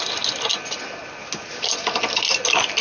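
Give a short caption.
Small metallic clicks and clinks of a screwdriver and screws as a bench grinder's wheel guard is unscrewed: a scattered run of sharp ticks.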